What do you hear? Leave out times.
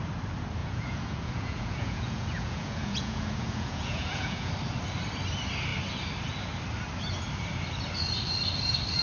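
Park ambience after rain: a steady low rumble of distant city traffic with birds calling.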